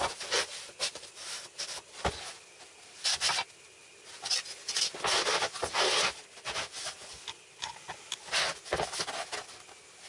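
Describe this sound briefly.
Wooden parts of a homemade MDF table-saw sled being handled: its pivoting angle arms swung and their wooden knobs turned, giving irregular knocks and clicks of wood on the MDF board, with a few longer scrapes.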